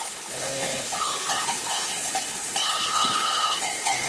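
A flock of sheep bleating, several separate calls overlapping, one held longer about three seconds in, over a steady hiss.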